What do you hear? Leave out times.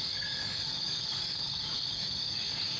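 Steady high-pitched insect chorus, like crickets, with faint short chirps scattered through it.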